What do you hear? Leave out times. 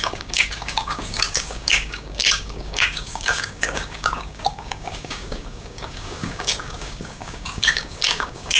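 Close-miked chewing of a mouthful of bubble gum: irregular wet smacks and clicks, a few of them much louder than the rest.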